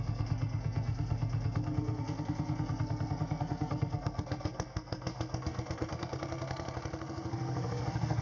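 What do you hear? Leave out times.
Lanz D4090 tractor engine running under way, with a steady rapid pulsing beat.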